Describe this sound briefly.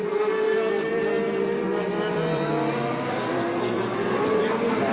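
Modlite dirt-track race cars running on the oval.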